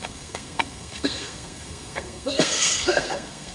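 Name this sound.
bird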